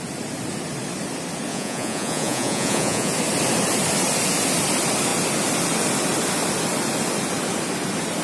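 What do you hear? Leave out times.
Sea surf breaking and foaming over rocks.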